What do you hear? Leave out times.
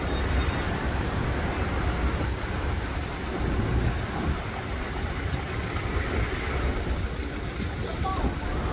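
Busy city road traffic: a steady rumble of many cars and buses on a congested multi-lane road.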